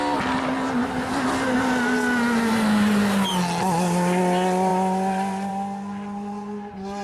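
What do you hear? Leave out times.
Rally car at high revs approaching fast and passing close.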